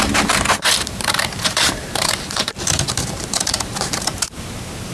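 Scissors cutting through thin card in a quick run of short snips, stopping about four and a half seconds in.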